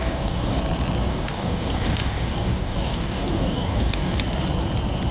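Redfish fillets sizzling on a charcoal kettle grill over hot coals, a steady hiss with a few sharp pops and crackles from the fire.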